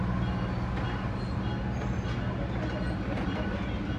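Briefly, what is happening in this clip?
Diesel-hauled train of heritage passenger cars rolling slowly past, with a steady low engine drone and the rumble of wheels on rail.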